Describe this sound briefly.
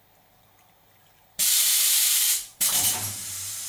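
Blow moulding machine's compressed air.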